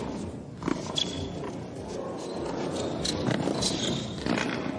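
Tennis rally on an indoor hard court: several sharp racket strikes and ball bounces over a hushed crowd murmur.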